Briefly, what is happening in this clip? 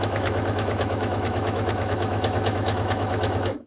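Pfaff computerised sewing machine stitching a straight seam at a steady speed.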